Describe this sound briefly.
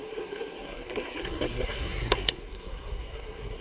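River current rushing over a shallow gravel run, with wind rumbling on the microphone.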